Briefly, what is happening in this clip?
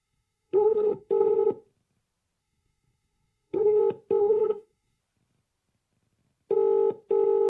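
British telephone ringing tone heard by the caller.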